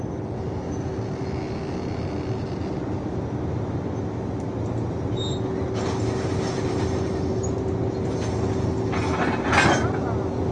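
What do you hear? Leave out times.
Electric locomotive easing up to a passenger carriage to couple.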